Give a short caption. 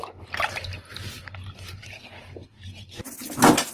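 A steel knife blade being scrubbed by hand with a dish sponge over a bowl of water: wet rubbing with scattered light clicks and knocks.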